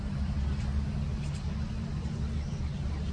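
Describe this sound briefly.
A large engine running steadily, a low rumble with a steady hum under it.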